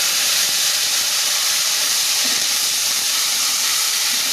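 Chopped tomatoes and green chillies sizzling in hot mustard oil with cumin seeds in an aluminium pressure cooker: a loud, steady frying hiss.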